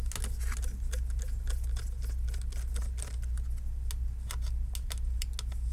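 Small Phillips screwdriver backing out laptop hinge screws: a run of small, irregular clicks and ticks from the bit working in the screw heads, coming thicker in the second half, over a steady low background hum.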